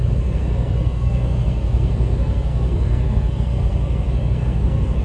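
A steady low mechanical hum with a faint background hiss, unchanging throughout.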